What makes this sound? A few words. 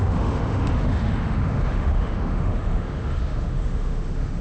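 creek water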